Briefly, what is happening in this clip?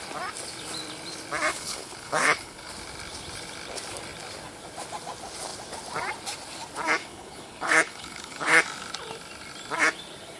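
Ducks quacking: a series of short, separate quacks at irregular intervals.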